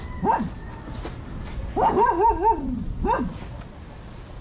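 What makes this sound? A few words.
dog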